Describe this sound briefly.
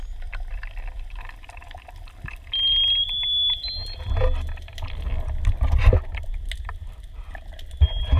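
Underwater sound through a camera housing during a freedive: a low rumble of water moving over the housing that swells heavily at times, with fine clicks scattered throughout.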